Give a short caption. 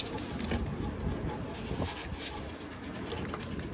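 A steel automatic-transmission pan being dropped off the transmission.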